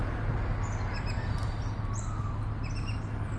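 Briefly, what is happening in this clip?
Road traffic.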